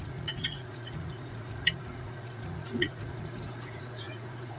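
A few faint, sharp clicks of metal forks and spoons against plates and bowls during eating, over a steady low hum.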